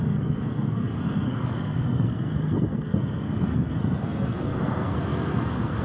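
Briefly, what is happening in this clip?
Steady road traffic noise: a continuous mixed rumble of cars and motorcycles passing on a busy road.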